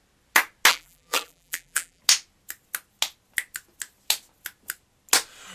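A person's hands making a string of about sixteen sharp claps, irregularly spaced and uneven in loudness.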